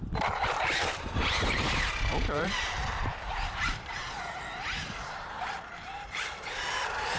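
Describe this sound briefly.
Electric RC truck, a Traxxas Rustler 4x4 with a brushless 2200KV motor, driving around on pavement.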